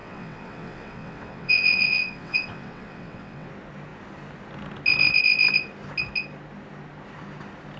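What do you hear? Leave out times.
Arduino-driven buzzer of a laser burglar alarm beeping a high, steady tone.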